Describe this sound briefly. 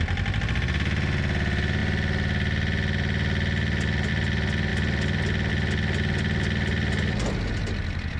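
Engine idling with a rapid, even knocking beat.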